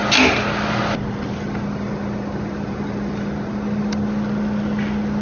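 Four-slot stainless steel toaster's lever pushed down, latching with one sharp click a little under half a second in, over a steady low hum.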